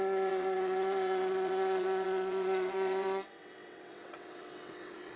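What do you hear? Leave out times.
Table-mounted router running with a loud steady whine as a board is fed past a 22.5-degree lock miter bit.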